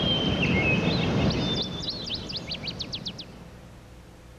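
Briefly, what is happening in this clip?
Wild birds singing: chirps and trills.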